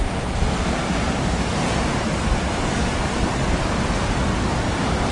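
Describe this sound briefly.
Steady wind and the wash of choppy sea water, with wind rumbling on the microphone.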